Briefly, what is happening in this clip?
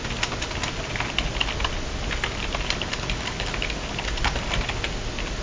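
Typing on a computer keyboard: irregular runs of key clicks with short pauses between words and lines, entering a few lines of code.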